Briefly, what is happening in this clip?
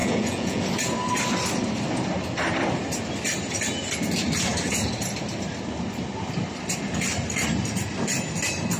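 Freight train of tank wagons rolling past, a steady rumble with irregular clacks of the wheels over rail joints.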